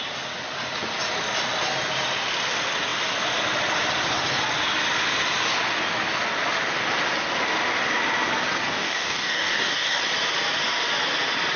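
Steady noise of busy street traffic beside a roadside stall, with a brief high-pitched tone at the very start.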